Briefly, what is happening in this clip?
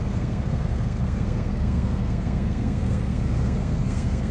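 Steady low hum of a 2009 NABI 40-LFW hybrid bus's Cummins ISB 6.7L diesel engine, heard from inside the passenger cabin, with road and cabin noise over it.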